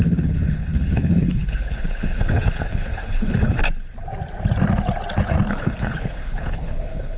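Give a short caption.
Muffled underwater noise picked up by a camera in a waterproof housing as a diver swims.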